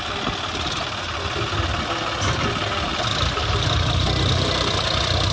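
John Deere 5210 tractor's three-cylinder diesel engine running, getting louder about halfway through as it works to pull through loose soil. A single sharp click about a third of the way in.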